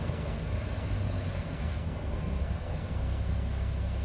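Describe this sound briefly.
Volvo B10TL double-decker bus's six-cylinder diesel engine heard from inside the passenger cabin as the bus slows and stops.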